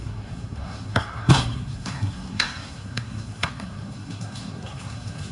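Mallet blows on the back of a meat cleaver splitting a salmon head on a plastic cutting board: a few sharp knocks, the loudest about one and a half seconds in, then a couple of lighter knocks near two and a half and three and a half seconds in. A steady low hum runs underneath.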